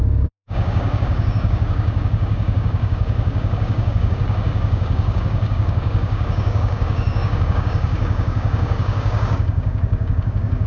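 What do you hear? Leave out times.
Tractor engine running steadily while it drives a round-bale wrapper turning a bale in plastic film.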